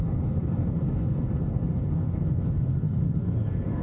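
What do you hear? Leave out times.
Airbus A320-200 jet engines heard from inside the cabin: a steady low rumble.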